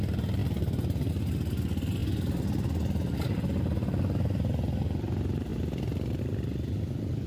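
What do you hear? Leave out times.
Engines of a column of enduro dirt bikes and quad bikes riding slowly past at low revs, blending into one steady drone, with a few short revs from individual machines.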